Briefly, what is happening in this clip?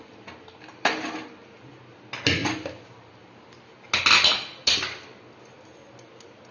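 Aluminium pressure cooker lid being twisted open and lifted off, its pressure already released: a series of separate metallic clanks and scrapes.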